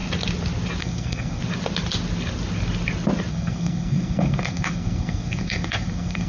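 Cat chewing a chicken wing, crunching on the bone: about eight sharp, irregular crunches, several coming in quick pairs.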